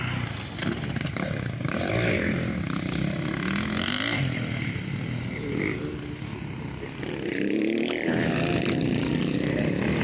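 Dirt bike engine revving up and easing off as it is ridden, the pitch climbing with each burst of throttle; it gets louder and closer about three-quarters of the way through.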